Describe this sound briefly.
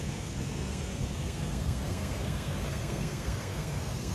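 Waterfall pouring: a steady, dense rush of falling water, heavy in the low end.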